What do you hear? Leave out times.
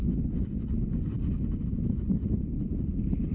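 Mountain bike rolling fast over a rough, stony moorland track: a loud, steady low rumble of tyres and rattling bike, mixed with wind buffeting the camera microphone.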